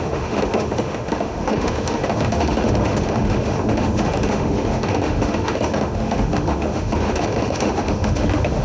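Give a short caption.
Rain pattering steadily, a dense run of small taps and ticks.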